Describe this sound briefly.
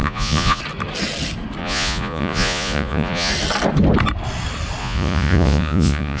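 Mountain bike ridden over asphalt and kerbs, heard from a body-mounted camera: tyre rolling noise and wind rushing on the microphone, with a few sharp knocks from the bike's hops and landings.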